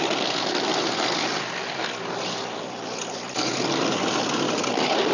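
Tractor-driven Woodmaxx MX-8600 PTO wood chipper chewing through a bushy cedar limb with a forked butt. It slows under the load, then carries on and takes it, with the sound rising again about three and a half seconds in.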